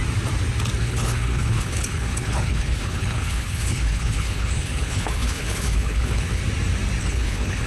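Steady low outdoor rumble with a few light clicks and knocks.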